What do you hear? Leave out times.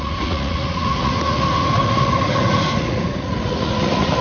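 A diesel-hauled container freight train passing close below.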